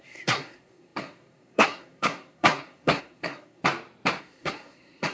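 A metal fork banged repeatedly on a plastic high-chair tray: about eleven sharp knocks at an uneven pace of roughly two a second.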